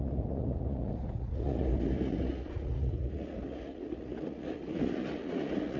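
Wind rushing over a downhill skier's camera microphone, with skis hissing and scraping over packed snow; the hiss grows a little about one and a half seconds in.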